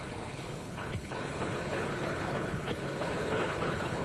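Steady background hum and hiss with a couple of faint, brief clicks.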